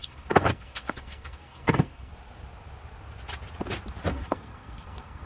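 A few short, light knocks and clatters of pine boards and a metal bar clamp being handled and set against each other on a workbench: one about half a second in, one around two seconds in, and a quick run of three past the halfway mark.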